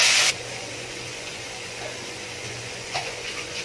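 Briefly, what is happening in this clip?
Ground onion, garlic, ginger and tomato paste sizzling in hot oil in a kadhai as it is stirred with a metal spatula, with a few light spatula scrapes.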